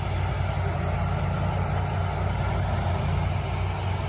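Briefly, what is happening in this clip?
The 1988 GMC Kodiak grapple truck's engine running at a steady speed, driving the hydraulic knuckleboom loader as it handles logs.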